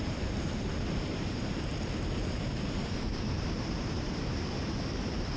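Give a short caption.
Steady rushing noise of a river pouring over a dam spillway and running fast past the angler.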